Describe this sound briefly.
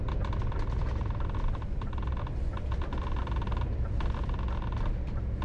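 Cab noise of a Scania Fencer f1 single-deck bus on the move: a steady low engine and drivetrain rumble with road noise, its pitch rising a few times as the bus picks up speed. Frequent irregular clicks and rattles run over the top.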